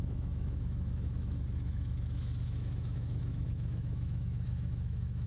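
An engine idling steadily, a low, even hum that does not change.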